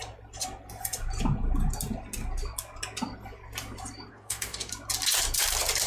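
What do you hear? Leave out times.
Trading cards being handled: cards flicked and slid against each other in a stack, making many light clicks and snaps.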